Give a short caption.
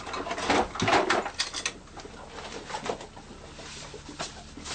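Wooden painting box being opened and handled, with papers rustling.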